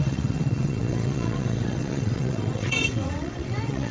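Street traffic noise: a motor vehicle engine running close by starts suddenly just after the beginning, with a brief high-pitched horn toot just before three seconds in and people's voices underneath.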